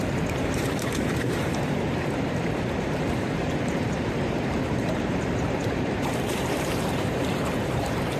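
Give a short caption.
Steady rushing of a shallow river running over stones, with a few short, sharp sounds now and then over it.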